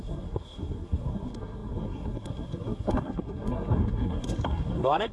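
Wind buffeting the camera microphone, a steady low rumble, with a few light knocks and a brief voice near the end.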